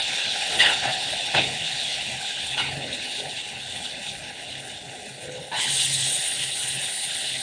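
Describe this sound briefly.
Hot oil tempering (baghar) of onion, cumin, curry leaves and dried red chilli poured from a frying pan onto kadhi, sizzling loudly the moment it hits and fading slowly, with a few short knocks of pan and spatula.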